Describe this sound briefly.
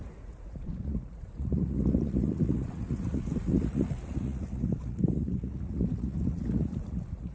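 Small sea waves washing over a rocky shore.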